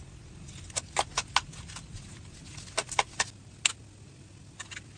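Close-up handling of slime and makeup: sharp clicks and pops, a few in quick runs of three or four and then single ones, over a low steady hum.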